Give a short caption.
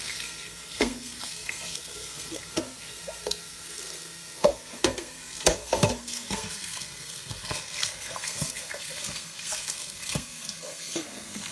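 Kitchen tap running into a stainless steel sink while things are rinsed by hand, with scattered knocks and clinks of a bowl and a glass jar against the sink.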